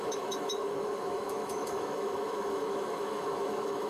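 A forge heating an iron bar runs with a steady, unbroken roar. A few light metallic clinks come near the start and again about one and a half seconds in.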